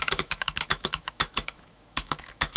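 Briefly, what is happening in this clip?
Fast typing on a stock Akko 5075S mechanical keyboard with Akko White Wine switches and Akko black ASA keycaps: a dense, continuous run of keystrokes.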